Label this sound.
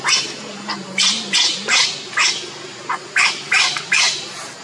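monkey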